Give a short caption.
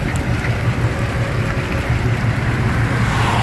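Engine of an old Chevrolet C10 pickup running with a steady low exhaust note as the truck drives slowly away.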